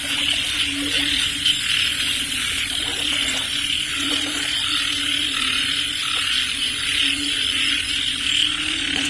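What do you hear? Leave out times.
A dense chorus of rice-field frogs calling: a steady mass of many overlapping fast-pulsed calls, with a lower layer of croaks beneath.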